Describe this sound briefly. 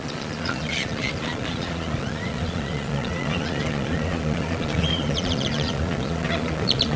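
Wild birds calling around a marsh over a steady low background.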